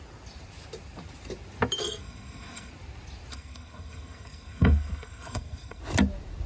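A knife cutting and working a sheep's head on a wooden cutting board: small cutting and handling noises, then a heavy thump about two-thirds of the way through and a sharp knock a little over a second later.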